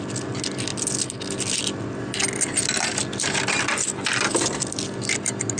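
Small coins clinking together in a hand and being fed one by one into a drink vending machine's coin slot, each dropping into the machine with a clink. A steady low hum runs underneath.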